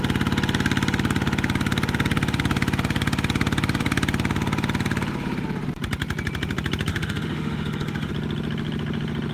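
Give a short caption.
Single-cylinder diesel engine of a two-wheel walking tractor running steadily under load as it drags a loaded trailer through mud.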